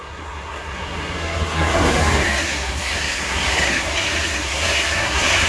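Passenger train hauled by a Siemens Vectron electric locomotive passing through a station at speed. The sound builds as the locomotive approaches and peaks about two seconds in, then holds as a steady rush and wheel clatter while the coaches go by, over a strong low rumble.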